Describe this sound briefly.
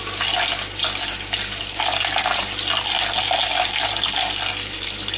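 Chhena (curdled milk solids) rinsed in a plastic bowl: a metal spoon clicks against the bowl.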